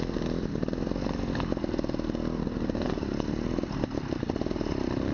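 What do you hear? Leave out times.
Trial motorcycle engine heard from on board, running with revs that rise and fall as the bike picks its way along a rough dirt track. Short knocks and rattles from the bike run through it.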